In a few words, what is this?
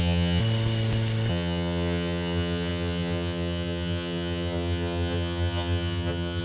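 motor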